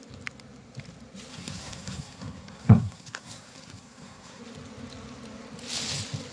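Honeybees buzzing steadily around an exposed wild colony's combs, with a sharp thump about three seconds in and a brief rustle near the end.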